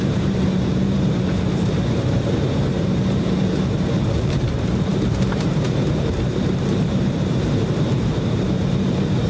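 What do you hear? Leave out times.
Cabin sound of an Embraer E190's twin GE CF34 turbofans at taxi power: a steady hum with a high whine.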